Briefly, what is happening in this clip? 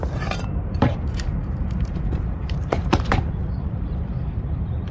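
Scattered sharp clicks and short crackling rustles of hands working a potted geranium and its potting soil during repotting, over a steady low rumble.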